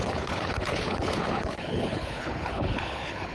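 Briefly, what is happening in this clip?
Stock of firecrackers going off inside burning stalls: a dense, irregular string of sharp bangs and crackles.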